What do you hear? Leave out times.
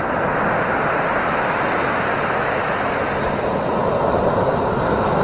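Ocean surf breaking on a sandy beach.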